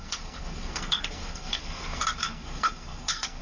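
Metal spatula scraping and clinking against the inside of a small glass beaker in quick, irregular strokes, scraping a damp solid out onto filter paper.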